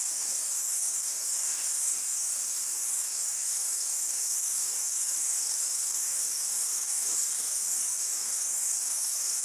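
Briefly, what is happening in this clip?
Steady, high-pitched chorus of insects with a faint regular pulse.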